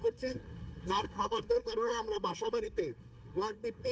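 A man speaking Bengali into reporters' microphones, in a statement to the press.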